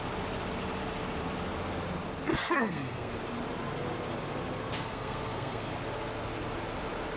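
Heavy tow truck's engine idling steadily. About two and a half seconds in there is a sharp click, followed by a brief sound sweeping quickly down in pitch.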